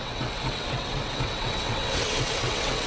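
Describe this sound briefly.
Southern Railway 630, a 2-8-0 steam locomotive, passing with its train: dense exhaust and running-gear noise and steel wheels clattering on the rails.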